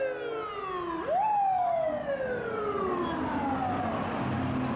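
Fire truck siren winding down in a long falling wail. It rises sharply once about a second in, then falls slowly again.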